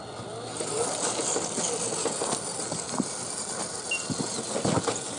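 RC scale crawler truck driving over a dry dirt trail: its tyres crunch and scrabble on dirt and grit, with scattered small knocks and clicks. The noise grows louder about half a second in.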